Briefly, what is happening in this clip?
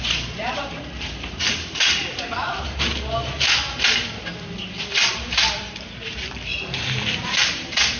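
Homemade pole shears, garden shears mounted on a long pole and closed by a pull cord, cutting branches up in a tree.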